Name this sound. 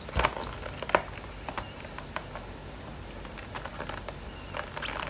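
packaging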